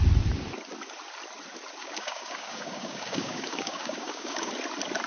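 Small waves lapping and trickling against a stony lakeshore: a steady wash of water with small splashes among the stones. A low rumble at the very start cuts off just under half a second in.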